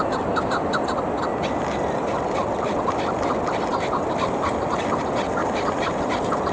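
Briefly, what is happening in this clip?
Chukar partridges calling.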